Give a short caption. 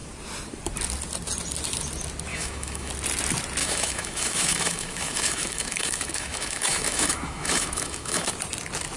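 Clear plastic bag crinkling and rustling as it is handled and opened, with irregular sharp crackles.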